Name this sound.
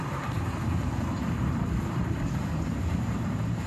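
crowd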